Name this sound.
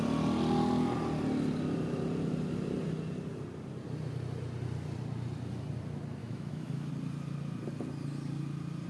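vehicle engine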